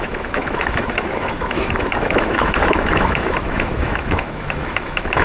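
Mountain bike riding over a rough, leaf-covered dirt trail: tyres on the ground and the bike rattling, with many irregular sharp clicks and knocks over a low rumble.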